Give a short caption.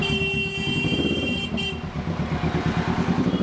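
Kawasaki Z650's parallel-twin engine running at low revs as the bike crawls through traffic. Horns honk several times over it.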